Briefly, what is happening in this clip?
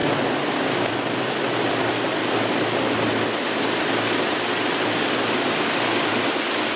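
Lancaster bomber's Merlin V12 piston engines running steadily on the ground, propellers spinning.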